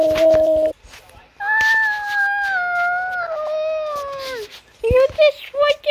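A person's voice: a held steady note that stops about half a second in, then after a short pause one long note that slides slowly downward over about three seconds, followed by quick short syllables near the end.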